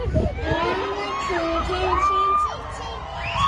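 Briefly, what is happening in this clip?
A little girl's voice over a concert PA, calling out and singing into a microphone, with the crowd cheering around her.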